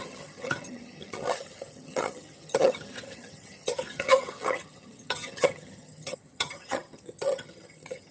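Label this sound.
ladle stirring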